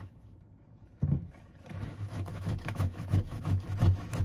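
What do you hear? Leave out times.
Kitchen tap running into the sink in two steady stretches. Between them comes a stretch of irregular knocking and rubbing, as of things being washed and handled in the sink.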